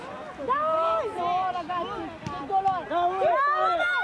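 Football spectators shouting, several voices calling out over one another, louder in the last second.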